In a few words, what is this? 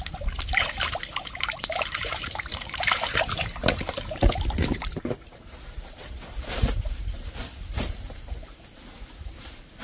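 plastic sack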